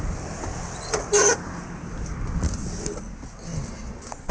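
Car door of a 1997 Honda Accord shutting near the end, cutting off the outdoor rumble and wind noise so the sound turns close and quiet. There is a clunk about a second in.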